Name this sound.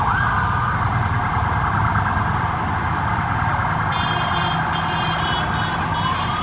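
siren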